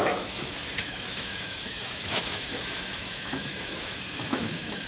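Small electric toy motor running with a steady whir, with a sharp click about a second in.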